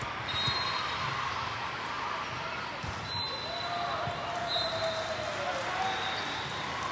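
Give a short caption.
Volleyball tournament hall ambience: many voices talking at once, volleyballs bouncing and being struck on the courts, and several short high squeaks, echoing in a large hall.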